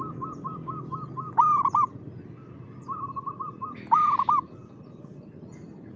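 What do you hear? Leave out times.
Zebra dove (perkutut) cooing.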